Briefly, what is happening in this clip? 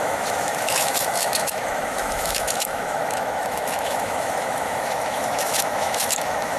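Remote-canister camping gas stove: gas hisses as the canister valve opens.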